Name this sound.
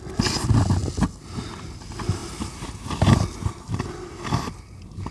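aerosol spray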